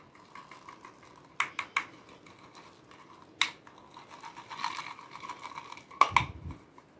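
Small round beads poured from a jar into a glass baking dish, pattering and clicking lightly on the glass. There are a few sharper clicks, and a louder clatter with a knock about six seconds in.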